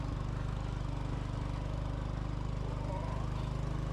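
Small motor scooter engine running steadily as the scooter rides up a steep hill road.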